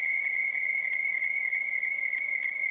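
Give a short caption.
A steady high-pitched trilling tone with a faint fast flutter, over a low hiss.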